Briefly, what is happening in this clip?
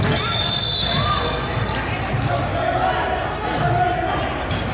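Basketballs dribbling on a hardwood gym floor during a game, echoing in a large hall, over a steady murmur of spectators' voices. A few short high-pitched squeaks come through at intervals.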